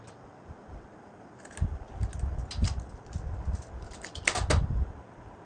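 Hands handling a plastic switch-board plate and its fittings: scattered clicks and taps, with dull low knocks and rubbing through the middle and a sharper pair of clicks about four and a half seconds in.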